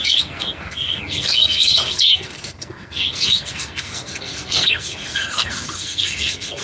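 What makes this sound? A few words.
budgerigar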